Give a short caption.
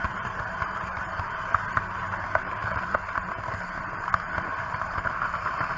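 Märklin H0 model train running along its track, heard from a camera riding on the train: a steady whir of wheels and motor with frequent small clicks.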